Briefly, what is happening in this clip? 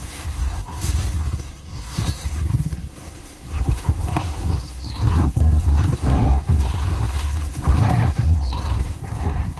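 A mating pair of leopards (Panthera pardus) growling in repeated low bouts, the loud calls they make while mating.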